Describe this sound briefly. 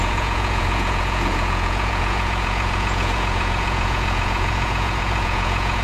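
Lifted Jeep Wrangler's engine running at low revs as it crawls over boulders.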